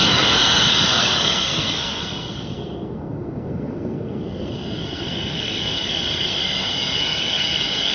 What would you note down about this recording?
Entres les gros rochers de la cote.L'eau s’engouffrant sous les rochers fait siffler une petite cavité dans une crevasse.Mer au lointain. The waves coming through rocks create a weird breathing noise.